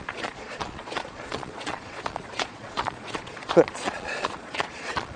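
A jogger's running footsteps: a steady rhythm of footfalls.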